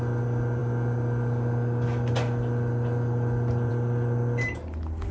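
Microwave oven running on battery power through an inverter, a steady electrical hum that cuts off abruptly about four and a half seconds in.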